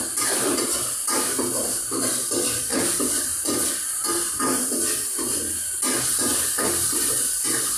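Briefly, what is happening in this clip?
Stir-frying.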